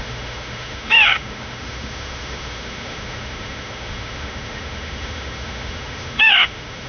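White-breasted nuthatch giving two short calls, about five seconds apart, over a steady low background hum.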